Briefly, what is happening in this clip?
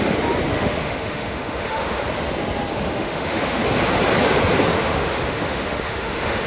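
Gulf of Mexico surf: small waves breaking and washing in at the shoreline.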